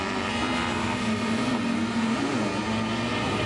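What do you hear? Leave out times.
Sidecar motocross outfits' engines revving hard as they race, the engine note rising and falling with the throttle.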